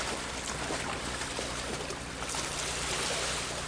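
A boat's motor running steadily, with water rushing and splashing along the hull.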